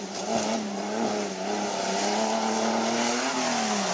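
Jeep Cherokee's engine held at high revs under full throttle as the truck is driven hard over rough dirt obstacles; the pitch wavers up and down, then drops away near the end as the throttle comes off.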